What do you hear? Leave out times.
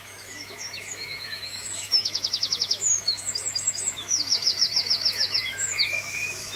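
Birds singing: several overlapping chirps and rapid high trills, repeating in bouts.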